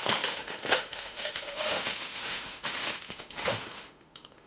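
Plastic wrapping crinkling as a prize tumbler is taken out of its packaging, with one sharper crackle about a second in. The crinkling dies away near the end.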